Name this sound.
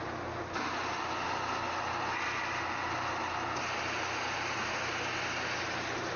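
machinery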